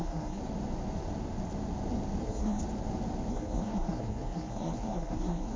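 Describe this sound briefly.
A car driving at a steady cruising speed, heard from inside the cabin: a steady low rumble of road and engine noise with a constant hum.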